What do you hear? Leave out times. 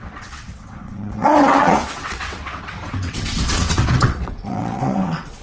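A Scottish terrier making play noises, growling and whining while it mouths a toy.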